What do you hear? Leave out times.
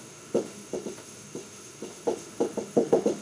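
Dry-erase marker writing on a whiteboard.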